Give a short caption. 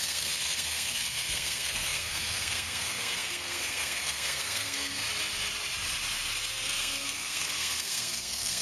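French 241 A class 4-8-2 steam locomotive 241-A-65 venting steam from its open cylinder drain cocks: a loud, steady hiss.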